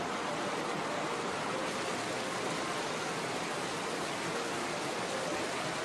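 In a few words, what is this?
water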